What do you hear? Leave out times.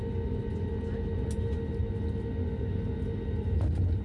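Cabin noise inside an Airbus A320neo on the ground before takeoff.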